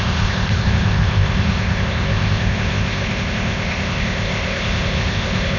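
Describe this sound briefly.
Farm tractor's diesel engine idling steadily.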